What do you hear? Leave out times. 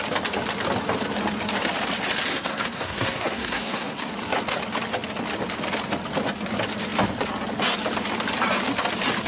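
Shredding machine running, with a dense, steady rattle and crackle.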